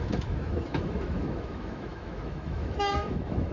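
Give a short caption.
Passenger coaches of a steam-hauled train running along the track, a steady rumble with clattering from the wheels and rail joints.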